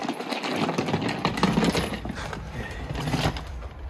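Footsteps on stone paving: irregular steps as a person walks up to a door.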